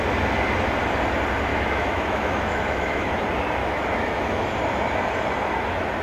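Class 43 HST diesel power cars running as the test train draws away, with steady wheel-on-rail noise; the sound fades slowly as the train recedes.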